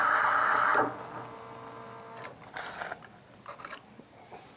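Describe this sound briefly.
Espresso machine steam wand frothing milk in a stainless steel pitcher.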